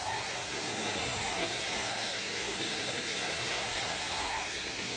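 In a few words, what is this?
whoosh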